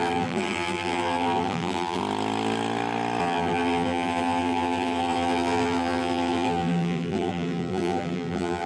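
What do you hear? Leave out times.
A 150cc ATV's single-cylinder engine revving up and down again and again, the throttle opened and closed as the quad spins and slides through mud.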